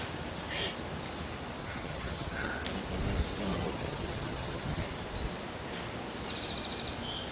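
A steady, high-pitched insect chorus, one unbroken drone.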